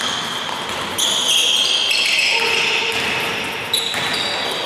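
Steady background noise of a basketball game in play in a large gym, with a few held high-pitched tones that shift in pitch.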